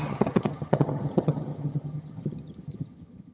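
A quick run of faint clip-clop knocks at uneven spacing, growing weaker until they die out about two and a half seconds in.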